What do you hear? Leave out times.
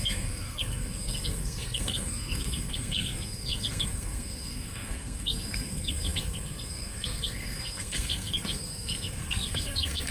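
Young chicks peeping.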